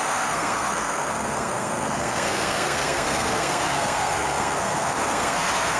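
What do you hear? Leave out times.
Steady wind and road noise rushing over the microphone of a moving camera.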